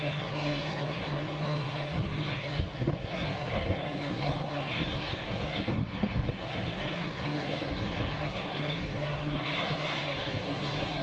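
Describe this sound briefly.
Boeing 787-8 jetliner's twin turbofan engines running at taxi power, a steady whine and hum.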